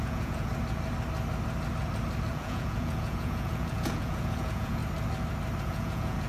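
Heavy equipment engine idling steadily, with one short click about three and a half seconds in.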